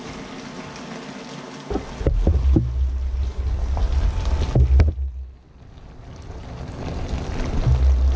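Low rumbling buffeting on the microphone, with several sharp metallic clinks of a pot lid and steamer basket about one and a half to four and a half seconds in.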